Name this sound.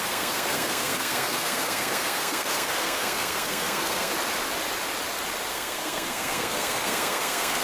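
rushing noise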